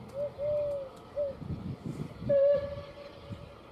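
A dove cooing a three-note phrase, short, long, short. About two and a half seconds in, a louder single held note lasts about a second, with a low rumble just before it.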